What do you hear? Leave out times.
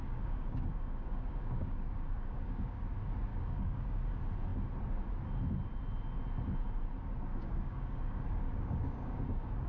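Steady low road rumble of a car driving, with no engine note and no clear changes.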